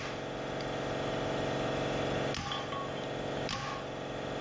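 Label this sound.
angle grinder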